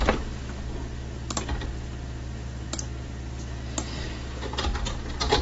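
A few faint, scattered single clicks of computer keys, a second or more apart, over a steady low hum.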